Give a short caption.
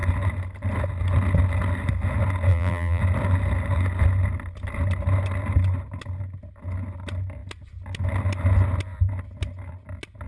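Loud rumbling buffeting on a GoPro camera mounted on a paintball marker as the player moves, coming in long stretches broken by several brief drops.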